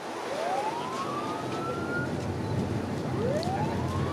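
Siren of the Japan Coast Guard patrol boat CL-116 Miekaze, sounding during a high-speed run. It gives two rising wails, one starting about half a second in and one about three and a half seconds in; each climbs for nearly two seconds and cuts off at the top. Under them is a steady rush of noise.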